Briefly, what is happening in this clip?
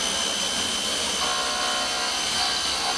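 Leadwell vertical CNC milling machine cutting metal under flowing coolant: a steady machining noise.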